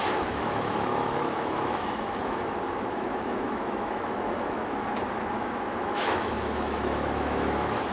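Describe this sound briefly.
Plasser & Theurer 08-32U multiple tie tamper working, tamping ballast.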